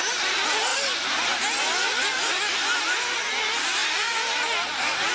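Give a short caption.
Several 1/8-scale nitro off-road RC buggies' small two-stroke glow engines screaming at high revs, their overlapping whines rising and falling without pause as the cars accelerate and brake around the track.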